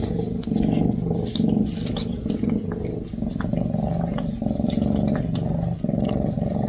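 Maine Coon cats purring close up, a steady low rumble that swells and fades about once a second with each breath, while the mother licks and grooms her kitten; small clicks of licking are heard now and then.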